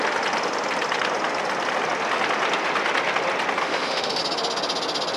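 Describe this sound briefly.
Gauge 1 live steam model locomotives running past on the track.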